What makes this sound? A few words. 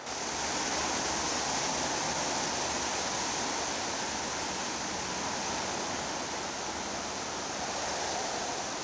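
rushing noise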